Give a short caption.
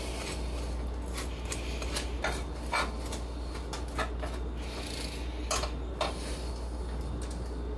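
Butter knife spreading butter on bread rolls and tapping against a grill plate: a faint run of soft scrapes and small clicks over a low steady hum.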